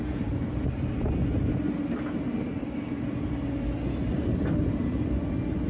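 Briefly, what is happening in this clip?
Hyundai hydraulic excavator's diesel engine running steadily while the machine works, with a few short knocks and clanks now and then.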